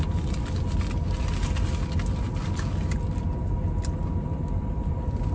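Steady low hum of a car running while parked, heard inside the cabin, with a few faint crinkles from the paper burger wrapper as a cheeseburger is bitten and chewed.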